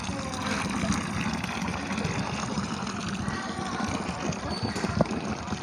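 Water pouring from a fountain spout into a marble basin, a steady splashing trickle.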